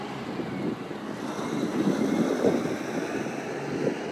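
Road train with refrigerated trailers rolling past close by on a dirt road: a steady engine and tyre rumble that grows louder about one and a half seconds in, with wind on the microphone.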